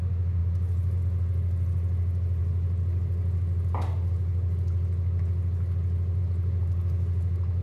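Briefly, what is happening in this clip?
A loud, steady low hum.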